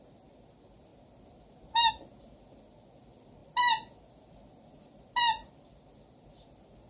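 Squeaky toy squeezed three times: three short, high squeaks about a second and a half to two seconds apart.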